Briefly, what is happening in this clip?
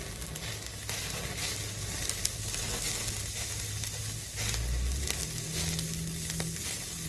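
Hamburger patty sizzling on a stainless steel grate over the burning charcoal in a charcoal chimney, with frequent small pops and crackles.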